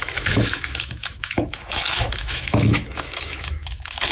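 Trading-card pack wrapper being torn open and crinkled by hand: a string of quick rips and rustles, loudest about two and three seconds in.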